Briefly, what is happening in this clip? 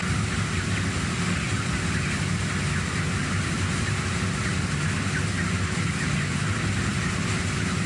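Steady mechanical drone and low hum of a broiler house.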